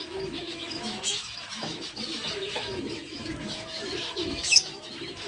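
A flock of zebra finches calling in an aviary: many short, overlapping calls and chirps, with a sharp click about four and a half seconds in.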